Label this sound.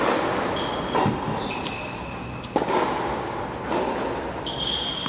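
tennis ball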